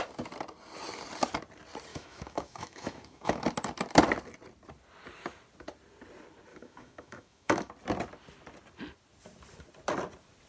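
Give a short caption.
Hands opening a cardboard model-aircraft box: the cardboard flaps scrape and rustle and the packaging crinkles, with irregular clicks and taps.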